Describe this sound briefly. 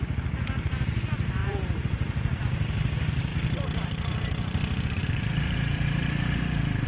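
Several small motorcycles running in a group, their engines giving a steady low hum. People talk faintly over the engines.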